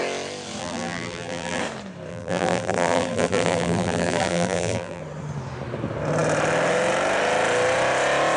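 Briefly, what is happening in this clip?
Sports cars, among them a widebody Mitsubishi Lancer Evolution and a Mercedes C63 AMG, accelerating hard away one after another, their engines revving up through the gears with rising pitch.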